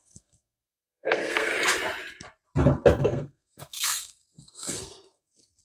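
Handling sounds at a sewing table as the iron is set aside and things are moved about: a long breathy hiss about a second in, then a few low knocks and short crinkly rustles.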